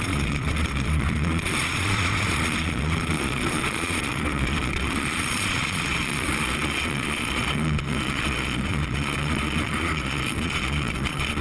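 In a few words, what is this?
wind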